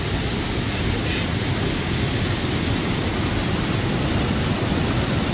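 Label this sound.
waterfall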